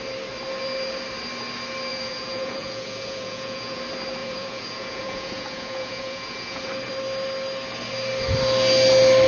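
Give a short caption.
Vacuum cleaner running steadily, a high motor whine over rushing airflow, with a few faint clicks.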